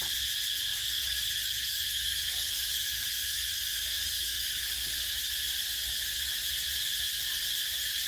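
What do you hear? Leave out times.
Cicada calling: one steady, unbroken high-pitched buzz.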